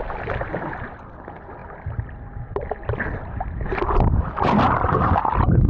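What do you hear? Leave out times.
Water splashing and sloshing in uneven surges, with a few sharper splashes.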